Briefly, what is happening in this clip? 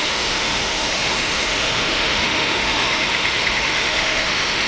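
Homemade band sawmill running steadily, its blade cutting lengthwise through a teak log.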